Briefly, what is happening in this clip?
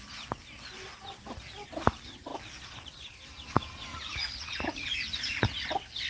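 Domestic chickens clucking softly as they forage, among scattered sharp clicks.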